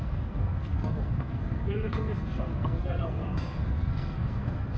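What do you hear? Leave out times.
Tennis balls being struck by racquets and bouncing on a hard court.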